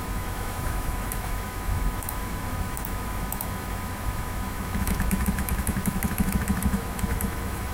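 Computer keyboard typing: a few separate key clicks, then a quick run of keystrokes starting about halfway through and lasting a couple of seconds, over a faint steady hum.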